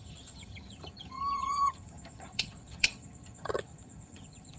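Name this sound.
animal call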